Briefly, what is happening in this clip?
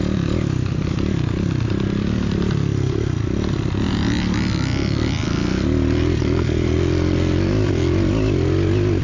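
Enduro dirt bike engine running under way on a trail.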